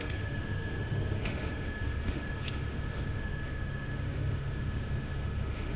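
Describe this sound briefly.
Helicopter turbine and rotor noise heard from inside the cabin: a steady low rumble under a constant high turbine whine.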